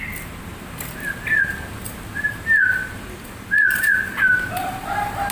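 Person whistling at caged birds: about five short clear notes, each sliding slightly downward at much the same pitch. A lower note follows near the end, then a sharp click.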